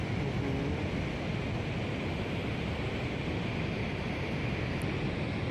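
Steady roar of a large waterfall pouring into a river canyon: a loud, even rush of falling and churning water.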